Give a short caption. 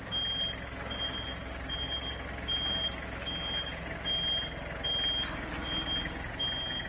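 Komatsu 3-ton forklift reversing while carrying a granite boulder: its reversing alarm beeps in a steady series at one high pitch over the low hum of its engine, which swells now and then. A few sharp knocks break through here and there.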